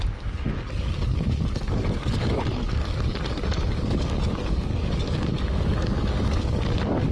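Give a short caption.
Wind buffeting the microphone on a mountain bike riding a rocky trail, with the crunch of tyres over loose stones and frequent rattles and clicks from the bike.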